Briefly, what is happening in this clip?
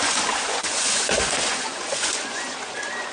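Small stream trickling over rocks, steady.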